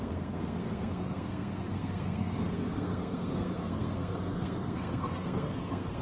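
Hitachi hydraulic excavator's diesel engine running steadily close by, a deep even drone, while the machine's upper structure swings round.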